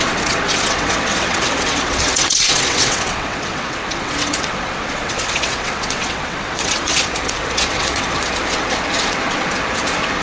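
Clear plastic packaging being handled and peeled off by hand, crinkling, with one sharp loud crackle about two seconds in and a few small clicks later.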